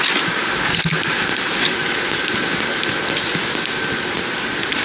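Steady outdoor background hiss with scattered short sharp clicks and light knocks, the loudest about a second in and two more near the end.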